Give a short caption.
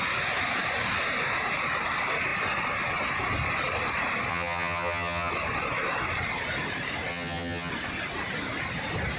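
Steady rushing roar of a large waterfall's cascading water, with low gusts of wind buffeting the microphone.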